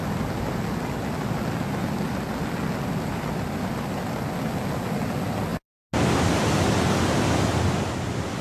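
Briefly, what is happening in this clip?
Steady rushing of a flooded, muddy river running in spate.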